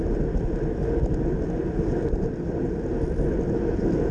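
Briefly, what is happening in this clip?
Steady wind rush buffeting the microphone of a bike-mounted camera on a road bike moving at racing speed in a group of riders.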